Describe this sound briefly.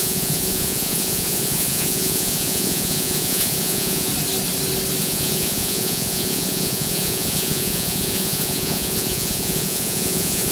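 Food frying in a pan on the stove, a steady sizzle with the occasional scrape of a spatula, over the steady hum of a range-hood extractor fan.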